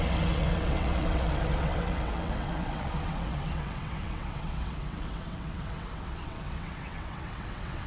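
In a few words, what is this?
vehicle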